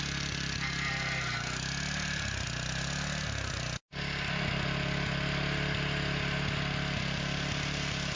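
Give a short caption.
Toro edger's 2 hp Suzuki four-stroke engine running steadily on a Briggs & Stratton 500E/550E-type plastic carburetor fabricated to fit it, which works fine.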